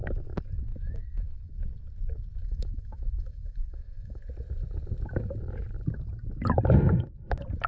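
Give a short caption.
Muffled underwater rumble picked up through a camera housing.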